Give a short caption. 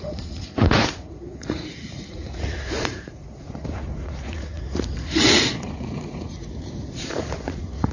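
Skis sliding and scraping over snow.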